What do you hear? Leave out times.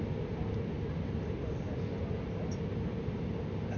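Steady cabin noise inside an airliner taxiing after landing: engine hum and low rumble from the ground roll, with a steady drone.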